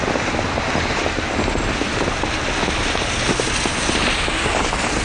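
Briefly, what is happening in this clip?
Footsteps crunching and squelching through snow and slush on a pavement, with many small irregular crackles.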